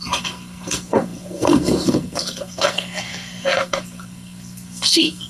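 Irregular clicks, knocks and scrapes of a graphics card's plastic cooler being handled and pressed against the card, as it is lined up with the screw holes.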